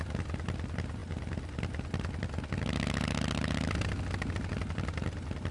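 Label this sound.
motorcycle engine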